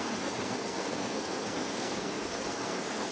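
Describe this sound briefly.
Picanol jacquard label loom: a steady hum with a whine.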